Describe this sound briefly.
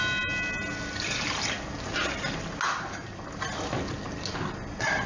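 A steel ladle stirring thick mutton curry in a metal pot: wet scraping and squelching.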